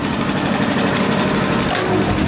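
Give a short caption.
Machinery running with a steady hum, broken by several sharp metallic clanks as a wire mesh basket of cut potato strips knocks against the stainless steel drum of a dewatering and de-oiling centrifuge.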